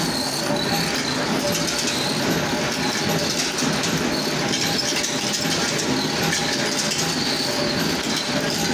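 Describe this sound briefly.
Hex-nut-making machine running steadily, with a continuous, dense metallic clatter that does not let up.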